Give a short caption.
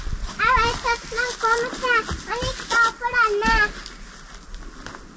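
A young child's high-pitched voice in a run of short, repeated syllables.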